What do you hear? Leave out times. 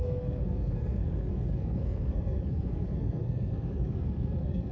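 Cabin noise of a Spirit Airlines Airbus jet on its takeoff roll and climb-out: a steady, loud rumble of the jet engines at takeoff thrust, with a few faint steady hums running through it.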